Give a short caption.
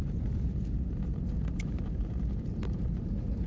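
Cabin noise inside an Airbus A320-family airliner on final approach: a steady, loud rumble.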